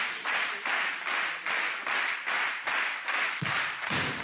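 Studio audience clapping in unison, about three claps a second, with a dull thump about three and a half seconds in.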